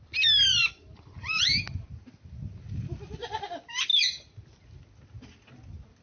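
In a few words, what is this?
animal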